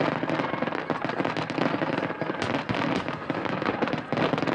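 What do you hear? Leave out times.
Aerial firework shells bursting in a rapid, continuous barrage.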